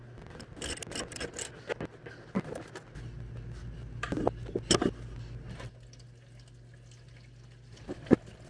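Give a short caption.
Clicks and knocks of an Allen wrench working a drain plug out of a Genie scissor lift's hydraulic tank.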